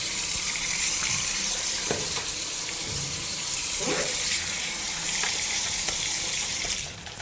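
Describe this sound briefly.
Tap water running steadily into a ceramic washbasin, rinsing cleaning foam out of the basin while it is wiped with a sponge.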